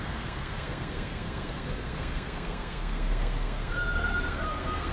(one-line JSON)
{"title": "Dazhong St., Tamsui Dist., New Taipei City - Walking on the road", "date": "2016-04-07 17:51:00", "description": "Walking on the road, Traffic Sound, Garbage trucks, Go into the Sunset Market", "latitude": "25.18", "longitude": "121.45", "altitude": "46", "timezone": "Asia/Taipei"}